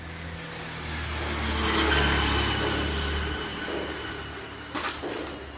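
A motor vehicle passing on the road: its engine and tyres grow louder to a peak about one and a half seconds in, then fade away. A short knock follows near the end.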